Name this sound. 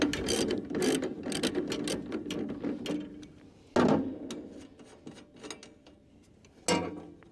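ratchet wrench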